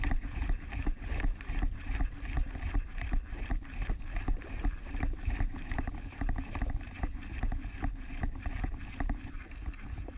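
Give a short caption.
Wind rumbling on the microphone over choppy water, with an irregular run of sharp clicks and knocks as an overhead jigging reel is cranked and the rod is worked to jig a lure up from the bottom.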